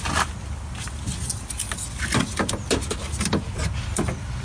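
Scattered plastic clicks and knocks from a Ford Focus Mk2 headlight housing being handled and lined up in the engine bay, the loudest a little past two seconds in, over a steady low rumble.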